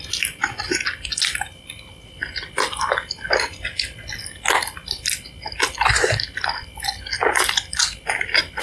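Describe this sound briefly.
A person chewing a fruit roll-up strip, with wet, irregular mouth clicks and smacks as the chewy candy is worked between the teeth.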